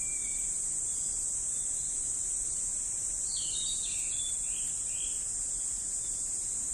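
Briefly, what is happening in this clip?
Steady high-pitched insect chorus, with bird calls over it.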